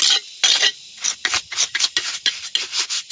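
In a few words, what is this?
scraping tool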